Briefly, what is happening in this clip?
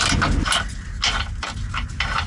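Hand socket ratchet working the 18 mm frame-side bolt of an upper control arm. First come scattered metal clicks and clanks over a steady low hum.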